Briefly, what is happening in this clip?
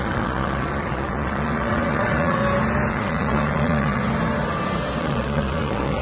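Caterpillar 316EL crawler excavator's diesel engine running steadily under load as the machine works, tracking and swinging, with a constant low hum and a few brief faint whines.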